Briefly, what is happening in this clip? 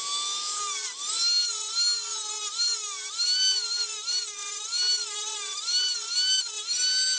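Small corded rotary tool with a cut-off wheel spinning at high speed and cutting into a camera tripod head. The high whine dips and recovers in pitch again and again as the wheel bites under load.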